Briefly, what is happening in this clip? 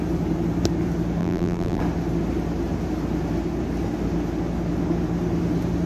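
A steady machine hum, low and even, over a constant hiss.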